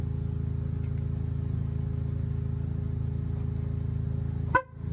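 A 2008 GMC Sierra's horn sounding as a steady, low buzz, heard from under the truck. Near the end there is a sharp click with a brief dropout.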